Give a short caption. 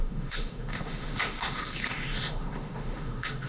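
A person biting and chewing fried chicken up close, the crisp breading crunching in many short, irregular clicks.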